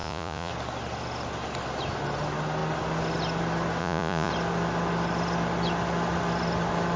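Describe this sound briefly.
A vehicle engine running at low revs.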